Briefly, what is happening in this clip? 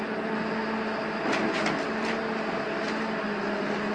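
Caterpillar 315D hydraulic excavator's diesel engine running with a steady drone while it tears into a building. Wood, brick and debris crash and clatter down in bouts.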